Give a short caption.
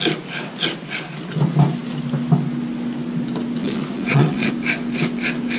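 Hand tool tightening the mounting hardware of a hydrofoil on a small outboard's aluminium cavitation plate.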